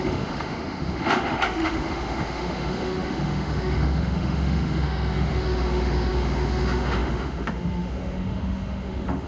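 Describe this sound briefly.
Heavy diesel machinery running steadily, typical of an excavator working at a truck-loading site, its engine note shifting as it works. Several sharp clanks sound through it.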